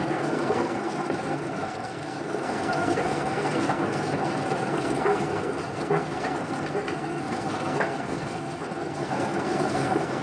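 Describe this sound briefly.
Arecanut de-husking machine running steadily.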